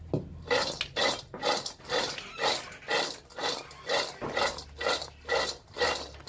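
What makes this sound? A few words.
wok tossing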